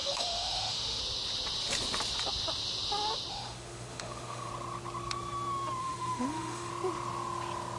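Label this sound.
chicken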